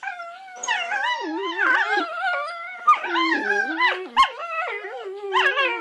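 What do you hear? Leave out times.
Whippet puppies making drawn-out, wavering vocal noises as they mouth each other in play.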